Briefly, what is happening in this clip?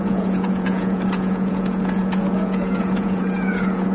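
Wire whisk beating egg and icing sugar in a glass bowl, with scattered light clicks of the wires against the glass, over a steady low hum.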